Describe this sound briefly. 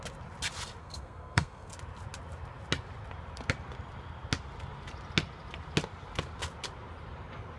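Basketball bouncing on an asphalt driveway.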